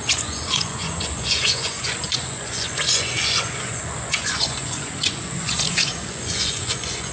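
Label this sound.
insects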